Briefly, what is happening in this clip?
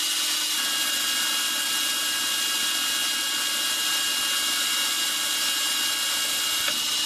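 Metal lathe running with its chuck spinning, turning down an aluminium spacer.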